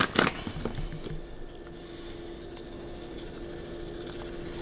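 Hand-twisted pepper mill grinding black peppercorns onto raw meat. A couple of knocks sound near the start, and a faint steady hum runs underneath.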